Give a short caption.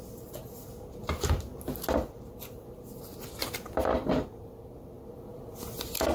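A deck of tarot cards being handled and shuffled by hand.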